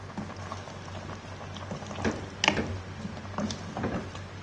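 Chicken curry with potatoes and carrots bubbling in an aluminium saucepan while a wooden spatula stirs it, with a handful of short knocks and scrapes of the spatula against the pot.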